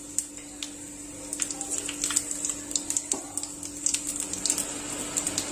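Whole spices (cumin seeds, black peppercorns, cloves, bay leaf, black cardamom and cinnamon) sizzling and crackling in hot mustard oil in an aluminium kadhai. Sharp pops come thicker from about one and a half seconds in as the spices crackle (tadka).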